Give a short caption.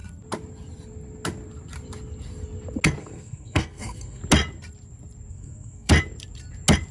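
A cleaver chopping a whole fish into steaks on a wooden chopping board: about nine sharp, uneven chops.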